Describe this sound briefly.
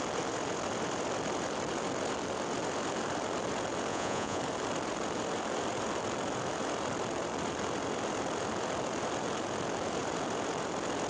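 Powered paraglider's engine and propeller running steadily in flight, a continuous loud drone heard from the pilot's seat.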